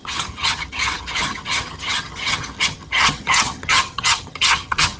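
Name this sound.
stirring spoon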